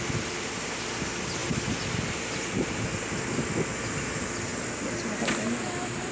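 A boat's motor running with a steady drone while wind rumbles on the microphone; a sharp click comes near the end.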